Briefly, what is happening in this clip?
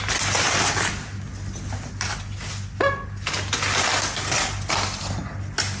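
Red-tailed black cockatoo playing on its perch: irregular dry clicks, taps and scrapes of its beak and feet on the metal bar.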